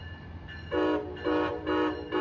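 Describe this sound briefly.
Horn of an arriving Amtrak Surfliner train led by a Siemens Charger SC-44 locomotive, sounded in short blasts.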